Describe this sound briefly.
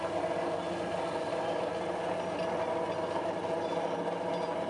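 Motorised sugarcane crusher running steadily, its gear-driven rollers and flywheel giving a constant hum while cane stalks are fed through and crushed.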